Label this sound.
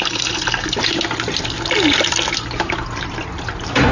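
water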